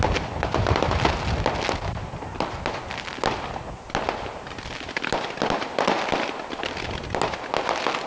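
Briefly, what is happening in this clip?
Fireworks display: irregular sharp bangs and crackles of shells bursting, some in quick clusters.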